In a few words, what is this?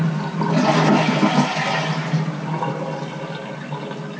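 sink drain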